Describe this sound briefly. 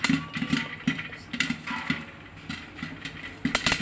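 Popcorn kernels popping inside a closed metal pressure cooker over a full gas flame: a rapid, irregular run of dull knocks and rattles against the lid.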